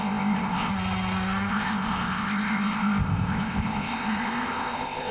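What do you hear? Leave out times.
TKM 115cc two-stroke kart engine heard onboard at racing speed, its high buzzing note climbing steadily on the straights and dropping away under braking for corners.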